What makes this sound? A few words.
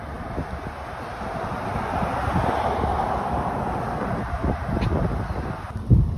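wind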